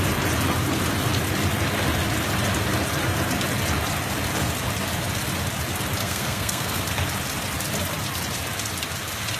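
Heavy rain pouring down on a street, a steady hiss with a strong low rumble under it, easing slightly toward the end.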